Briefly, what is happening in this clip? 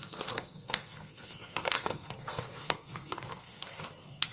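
A sheet of lined notebook paper being folded and creased by hand: irregular rustling and crinkling with many sharp crackles as the folds are pressed down.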